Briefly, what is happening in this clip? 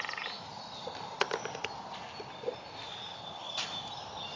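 Wild birds chirping and singing.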